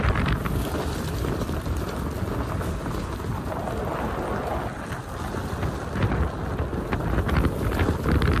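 Mitsubishi Triton pickup driving along a gravel road: a steady low rumble with the crackle of the tyres rolling over loose gravel.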